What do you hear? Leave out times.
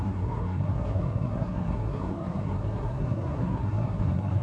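Honda CBR600RR's inline-four engine running at low revs as the bike rolls slowly down a wet pit lane.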